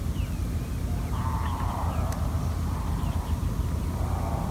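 Wind buffeting the microphone, a steady low rumble, with faint short chirping calls over it.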